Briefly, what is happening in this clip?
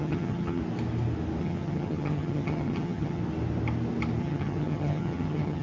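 A steady low motor hum.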